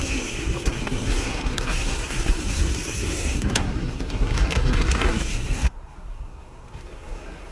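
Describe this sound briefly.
Mountain bike ride on a dirt downhill trail: tyre noise and wind on the microphone, with frequent knocks and rattles over bumps.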